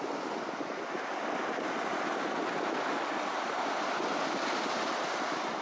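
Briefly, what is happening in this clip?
Ocean surf: a steady rush of waves breaking and washing up the beach.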